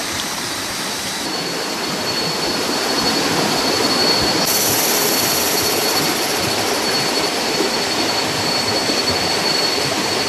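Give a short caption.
Steady rushing outdoor ambience with no distinct events.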